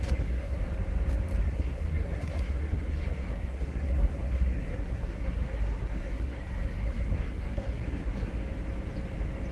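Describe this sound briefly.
Low, steady engine rumble with a steady hum above it and a few faint clicks.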